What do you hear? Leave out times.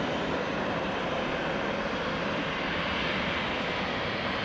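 Jet airliner engines running with a steady, even roar.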